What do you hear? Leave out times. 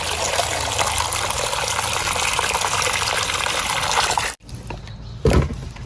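Food-preparation sounds in several short takes, cut off abruptly at each edit: scattered light knocks and clatter of handling.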